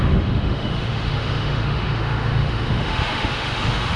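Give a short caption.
Motor scooter running steadily as it rides through shallow floodwater, its tyres hissing and splashing through the water, with wind on the microphone.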